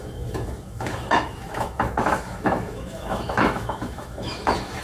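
Wooden spatula stirring stiff milk-powder peda dough in a nonstick pan: short scrapes and taps against the pan, about two or three a second, unevenly spaced.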